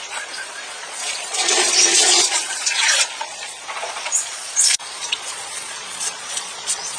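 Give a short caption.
Rural outdoor ambience.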